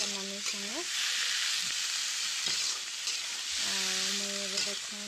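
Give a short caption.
Prawns sizzling and frying in hot oil in a metal kadai, stirred with a metal spatula that clicks and scrapes against the pan.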